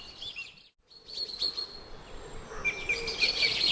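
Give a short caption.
Birds chirping and singing: clear whistled calls and quick trills.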